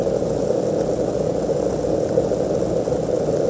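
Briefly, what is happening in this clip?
Steady low hum of room tone, with a couple of faint soft knocks.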